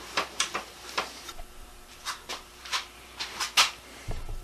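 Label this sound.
grinding wheel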